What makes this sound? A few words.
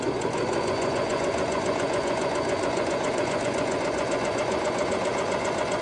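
serger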